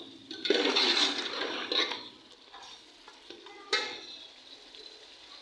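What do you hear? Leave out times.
Spiced meat frying in an aluminium pot while a steel spoon stirs and scrapes it.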